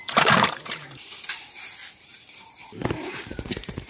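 Water splashing and sloshing in a metal bowl as raw mutton is washed by hand, with one loud splash about half a second in. Scattered soft knocks and rustles follow in the second half.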